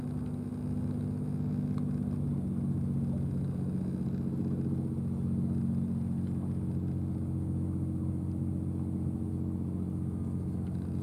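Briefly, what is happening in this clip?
Low, steady drone of an engine running at idle, its pitch shifting slightly now and then.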